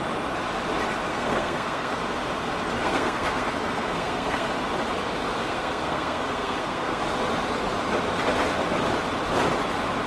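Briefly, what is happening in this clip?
Cabin noise of a city bus under way on a highway: a steady drone of engine and road noise.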